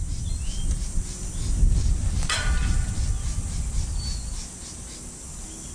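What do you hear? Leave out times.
Woodland ambience.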